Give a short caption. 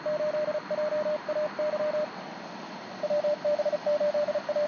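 Morse code (CW) from a Mountain Topper MTR4B QRP transceiver: a single tone of about 600 Hz keyed in dits and dahs as contest exchanges are sent and received.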